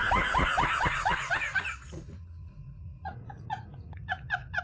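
Laughter in quick, even pulses, loud for about two and a half seconds. After a short lull it comes back as shorter, quieter bursts of giggling, about three a second.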